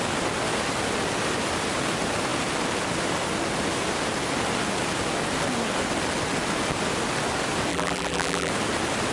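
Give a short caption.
A steady, even rushing noise with no bangs or other distinct events.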